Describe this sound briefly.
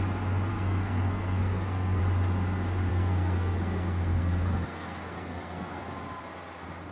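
Heavy diesel dump trucks running as their tipper beds are raised to unload dirt.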